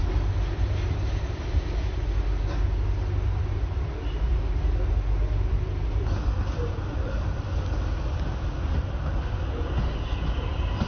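Dubai Metro driverless train running, heard from inside the carriage: a steady low rumble of wheels and motors, with a faint rising whine near the end.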